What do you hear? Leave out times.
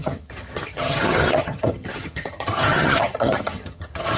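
Plain-edge section of a Benchmade Claymore's D2 folding-knife blade slicing through single-layer corrugated cardboard.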